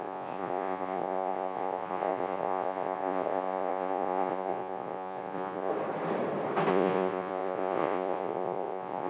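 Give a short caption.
Running noise of a JR East E233-7000 series electric train heard from inside a motor car at speed: a steady rumble of wheels on rail and running gear.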